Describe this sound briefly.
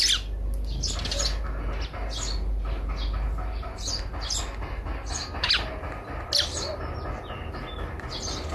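Eurasian tree sparrows chirping at a seed feeder.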